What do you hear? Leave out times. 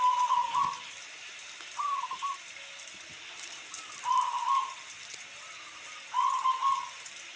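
Zebra dove (perkutut) calling.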